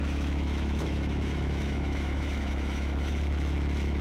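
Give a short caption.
TYM T254 compact tractor's three-cylinder diesel engine running steadily and loud.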